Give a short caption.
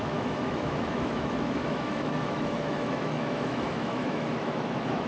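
Meitetsu 6000 series electric train heard from inside the carriage, running on the rails with a steady rumble.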